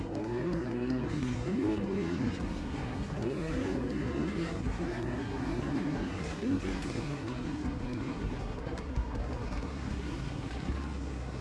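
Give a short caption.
Yamaha YZ250F four-stroke single-cylinder motocross engine being ridden hard, its pitch repeatedly climbing under throttle and falling back as the rider shifts and backs off for turns.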